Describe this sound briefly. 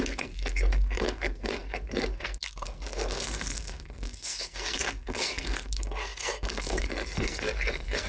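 Close-up crunching and chewing of sauced fried chicken: the crisp coating crackles as the meat is bitten and pulled from the drumstick bone.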